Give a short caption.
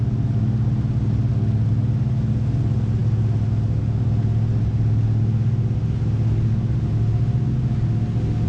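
Motor tour boat under way at a steady cruising speed: its engine gives a loud, even drone with a steady low hum, along with water rushing off the hull.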